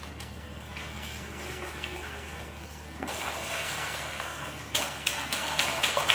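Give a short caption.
Water from a garden hose pouring into a shallow inflatable paddling pool. A child's hands and water balloons splash in the water.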